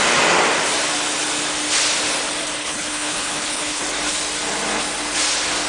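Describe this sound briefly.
Bottling-line machinery for 6-litre PET bottles running.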